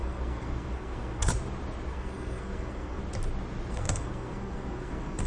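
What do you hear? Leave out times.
Computer keyboard keys tapped in short, irregular runs, about twenty sharp clicks in all, as values are typed in, over a steady low background hum.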